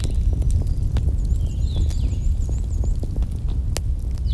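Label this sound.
fire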